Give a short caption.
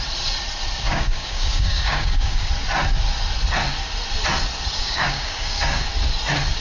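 Steam locomotive working a train, its exhaust beats coming faster and faster over a steady steam hiss. Later a low rumble joins in and the hiss grows louder.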